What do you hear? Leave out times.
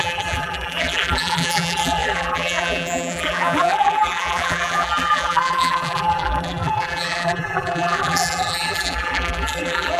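Basketball being dribbled on a hardwood court, with players and spectators calling out in an echoing gym.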